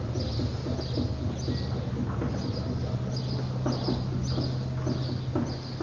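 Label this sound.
bird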